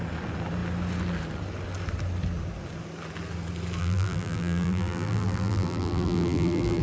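A car or truck approaching and driving past, followed by a Suzuki DR-Z400 motorcycle's single-cylinder engine coming by close at the end. The engine pitch steps up and down, and the sound grows louder to its peak as the motorcycle passes.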